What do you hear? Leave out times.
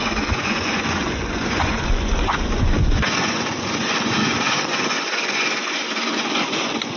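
FMS Rochobby Mashigan 1/10 scale RC crawler driving over gravel and loose rocks: tyres crunching, with scattered clicks of stones.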